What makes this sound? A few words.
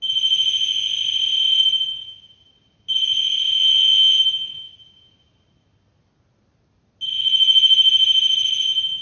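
REM pod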